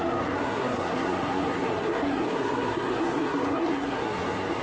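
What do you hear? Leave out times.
Kubota mini excavator's diesel engine running steadily under hydraulic load as the boom and bucket work.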